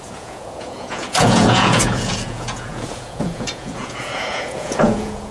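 Starter bumping over a Ford 555 backhoe's 3-cylinder diesel engine with its valve cover off: a sudden loud clunk and short turning-over about one and a half seconds in, dying away within about a second. The engine is being inched round to set the valve lash, and a smaller clunk follows about four and a half seconds in.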